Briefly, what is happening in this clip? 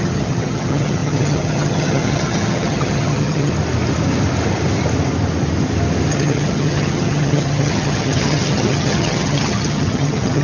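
Steady waterside ambience: wind on the microphone and water lapping.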